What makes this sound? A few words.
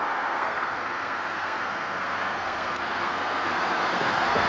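traffic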